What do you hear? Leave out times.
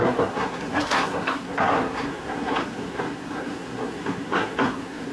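Scattered light knocks and clicks, a dozen or so.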